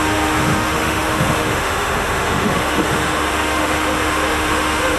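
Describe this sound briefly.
Truck engine running steadily, driving the Hammar 195 HB sideloader's hydraulic cranes as they lift a 20-foot container onto the trailer, with a steady hum over the engine drone.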